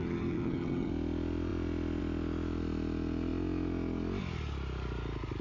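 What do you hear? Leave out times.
Dirt bike engine running close by, its pitch rising and falling with the throttle as the bike works over rough trail.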